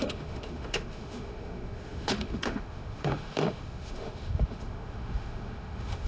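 Metal hand tools and loose bolts clinking and knocking as they are handled and set down, a scatter of short sharp taps with the clearest four close together in the middle, over a low rumble.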